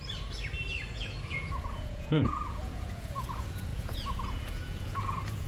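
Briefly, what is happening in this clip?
Small birds chirping and calling, short scattered notes throughout.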